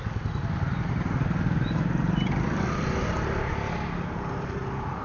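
A motorcycle passing on the road, its engine sound swelling to a peak about two seconds in and then fading away.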